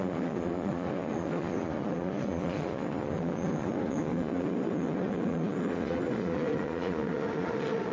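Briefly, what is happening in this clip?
81-717 metro car running through the tunnel, heard from inside the saloon: steady wheel and running noise with some rail clatter.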